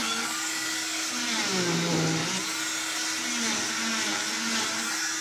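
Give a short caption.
Electric oscillating cast saw, fitted with a vacuum hose, running continuously as it cuts through a fibreglass cast.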